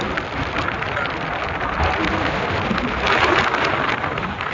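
Steady rushing of wind and tyre noise from a moving car with its window open, crackly and swelling a little midway, then easing near the end.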